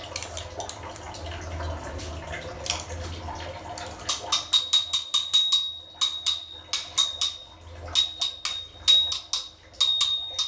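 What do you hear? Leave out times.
Sharp metallic clicking and tapping as a chrome concealed-tap handle is worked off with a screwdriver.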